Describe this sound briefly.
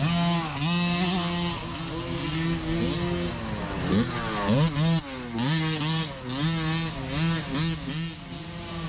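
Small youth micro dirt bikes revving and accelerating up a muddy trail one after another. Their engine notes rise and fall as the throttles open and close, and overlap over a steady low engine drone.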